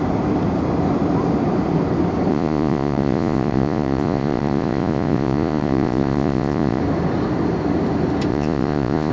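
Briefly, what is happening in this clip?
Steady cabin noise of an Airbus A321 in cruise, heard inside the cabin by a window seat: a deep, even rush of engine and airflow, with a few faint ticks late on.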